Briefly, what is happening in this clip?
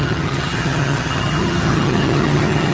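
Street traffic.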